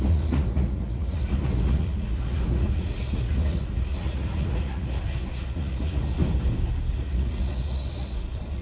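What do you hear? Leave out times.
Electric freight locomotive heard from inside the driver's cab, rolling over switches.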